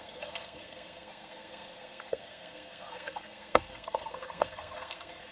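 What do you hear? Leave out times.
Underwater ambience: a steady watery hiss with a faint low hum, broken by scattered short clicks and pops.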